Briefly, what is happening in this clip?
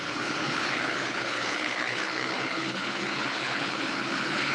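Several 500cc single-cylinder speedway motorcycle engines running flat out together as the riders race round the track, a steady, layered engine drone.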